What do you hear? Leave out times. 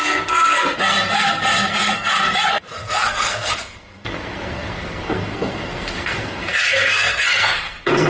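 Hacksaw cutting through a piece clamped in a bench vise.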